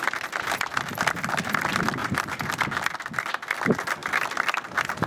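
A small crowd applauding, steady clapping throughout.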